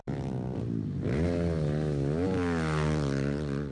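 Dirt bike engine revving hard under acceleration, its pitch climbing, dipping and climbing again, after a brief dropout just after the start.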